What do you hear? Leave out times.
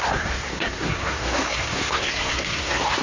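Water from a garden hose running into a plastic basin and splashing over freshly boiled radish greens in a pot.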